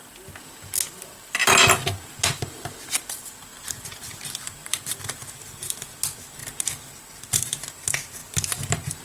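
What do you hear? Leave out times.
Metal pry tool scraping and clicking along the edge of a Samsung Galaxy J7 (2017) as its glued display is pried away from the frame. Many short irregular clicks and scrapes.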